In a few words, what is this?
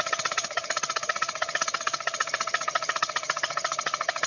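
model engine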